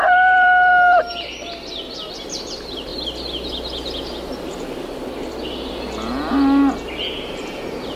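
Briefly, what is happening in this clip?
Farmyard ambience.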